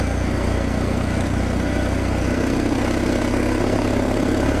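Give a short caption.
Kawasaki W650 air-cooled parallel-twin motorcycle engine running steadily while riding.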